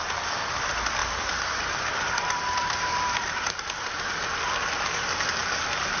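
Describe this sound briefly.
HO scale model commuter train running past close by: a steady rolling whir of wheels and motor on the track, with many quick clicks from the wheels crossing rail joints.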